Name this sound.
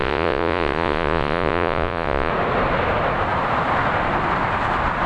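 jet airliner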